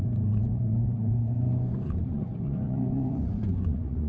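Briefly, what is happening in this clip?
2006 Subaru Impreza WRX STI's turbocharged 2.5-litre flat-four, heard from inside the cabin, pulling hard on an autocross run.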